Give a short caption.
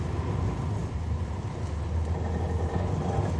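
Cummins ISL9 diesel engine of a 2011 NABI 40-foot transit bus, heard from inside the bus while it runs and rides.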